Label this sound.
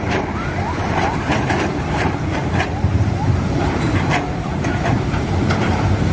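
dump truck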